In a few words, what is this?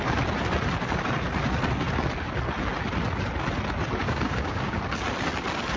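wind noise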